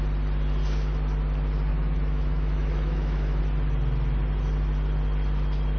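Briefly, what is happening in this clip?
Steady low electrical mains hum in the microphone and amplifier line, over a faint even hiss.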